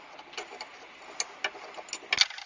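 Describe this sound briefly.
Parts of a Stanley Bailey No.5 cast-iron hand plane clicking, knocking and scraping as it is taken apart with a screwdriver on the workbench.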